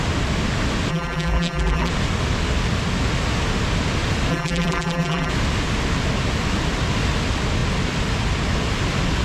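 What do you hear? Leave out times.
Mountain river flowing over low rapids: a steady rushing of water, heaviest in the low end.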